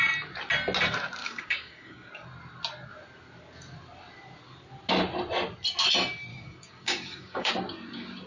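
A plastic rice spoon knocking and scraping against a metal pot and a steel plate as thick cooked rice is scooped out and spread, giving short clinks, some of them ringing briefly. The clinks come in two bunches, one near the start and one past the middle.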